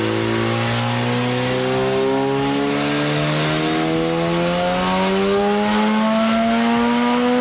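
Turbocharged 1.6-litre Honda D16 four-cylinder in a Civic making a pull on a chassis dyno: engine revs climb steadily under load for about eight seconds, then drop near the end.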